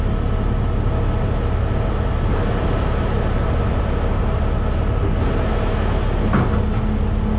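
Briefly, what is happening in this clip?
Heavy truck diesel engine idling with a steady low rumble, with a few sharp metallic clanks from chains being handled on the lowboy trailer.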